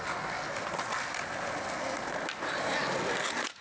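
Skateboard wheels rolling over a concrete skatepark, a steady rolling noise with a few sharp clicks, cutting off suddenly near the end.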